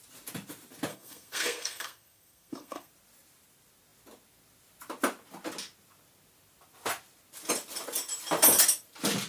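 Pliers and metal parts clicking, knocking and scraping at irregular intervals while the springs inside a cut-open refrigerator compressor are worked on, with a longer scraping noise about seven to nine seconds in.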